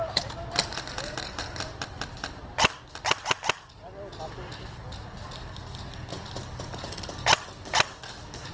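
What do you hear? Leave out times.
Airsoft guns firing single sharp shots.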